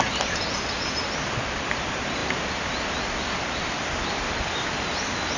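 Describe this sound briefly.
Rural outdoor ambience.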